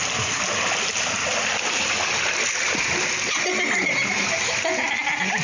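Swimming pool water splashing around people moving in it: a steady rush of splashing water, with faint voices in the second half.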